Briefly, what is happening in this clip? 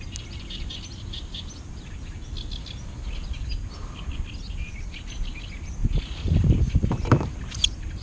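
Small birds chirping and singing over a steady low rumble.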